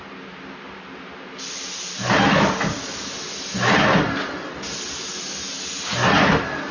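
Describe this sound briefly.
Compressed-air spray gun hissing as it sprays glaze over a painted cabinet door.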